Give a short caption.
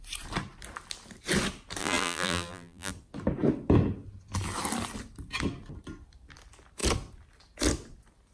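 Hands squeezing, poking and stretching a large mass of slime mixed with clay, making irregular wet squishes and sharp clicks, some much louder than others.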